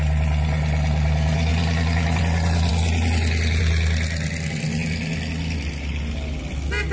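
Classic cars passing slowly one after another, their engines running with a low, steady hum that is loudest in the first half. A short car horn toot sounds about six and a half seconds in.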